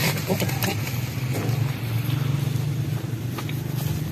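An engine running steadily, a low even hum, with a few short clicks and knocks near the start and again near the end.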